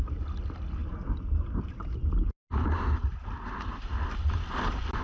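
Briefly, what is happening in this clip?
Wind buffeting the microphone and water rushing and splashing along the hull of a Hobie sailing kayak under sail, a steady noisy rumble.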